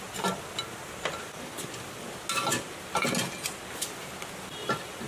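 Hand tools clicking and tapping on the metal of a large electric motor being dismantled: a scattering of sharp metallic taps with brief ringing, several close together near the middle.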